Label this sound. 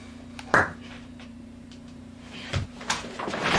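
impact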